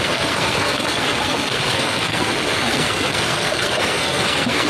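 Weak, steady trickle of water from a hose into a steel basin, with a few faint drips.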